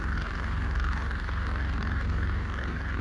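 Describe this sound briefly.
Predator 212cc single-cylinder four-stroke engine running steadily, loud and close, driving the canoe's inboard propeller shaft under way.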